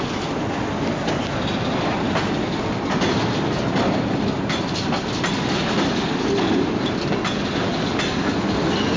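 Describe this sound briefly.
Freight train's empty center-beam flatcars rolling steadily past, wheels rumbling and clicking over the rail joints.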